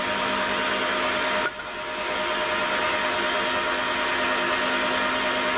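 Metal-turning centre lathe running with its spindle turning, a steady hum and hiss with a short knock just under one and a half seconds in.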